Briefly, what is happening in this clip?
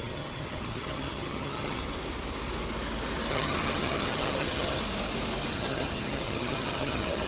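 DM62 diesel locomotive, with its two-stroke V12 diesel engine, passing close by.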